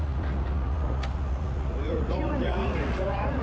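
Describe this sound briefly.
Steady wind and road noise of riding an e-bike alongside traffic.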